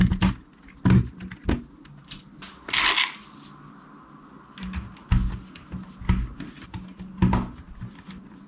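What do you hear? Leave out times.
Hard plastic Lego Technic parts clicking and clacking as they are handled and pressed into place, with irregular knocks.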